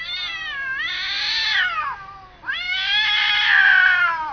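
Two domestic cats caterwauling at each other in a standoff: two long, wavering yowls that rise and fall, then a short, harsh squall near the end as the fight breaks out.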